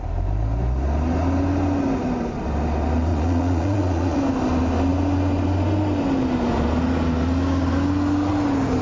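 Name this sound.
semi truck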